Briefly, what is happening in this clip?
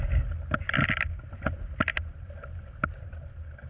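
Water splashing and slapping against the hull of a small plywood sailboat under sail, with a steady low rumble of wind on the microphone and scattered sharp knocks and splashes.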